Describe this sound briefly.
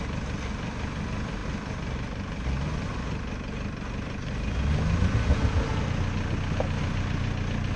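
Lifted off-road SUV's engine running at low revs as it holds a front tire against a rock ledge.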